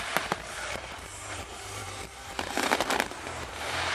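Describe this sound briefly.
Fireworks display.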